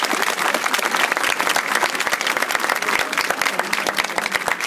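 Crowd applauding, with many hands clapping densely at once.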